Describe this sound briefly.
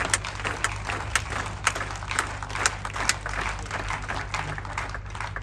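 Tennis spectators applauding.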